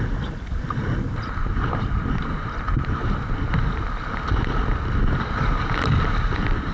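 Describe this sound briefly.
River water rushing and splashing along a kayak's hull as it runs down small riffles, with paddle strokes in the water and wind buffeting the microphone.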